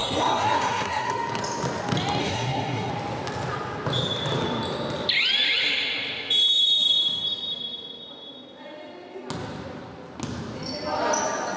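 Sounds of an indoor basketball game: a basketball bouncing on a wooden gym floor with sharp knocks, players' shouts, and a long high-pitched tone about five seconds in, all echoing in a large hall.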